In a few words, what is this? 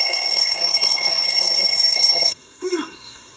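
alarm clock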